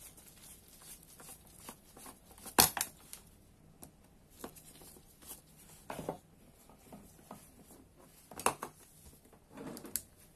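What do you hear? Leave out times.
Screwdriver and small metal parts of a Daiwa Seiko Coronet 5 direct-drive reel clicking and clinking as it is taken apart on a wooden bench: scattered light taps.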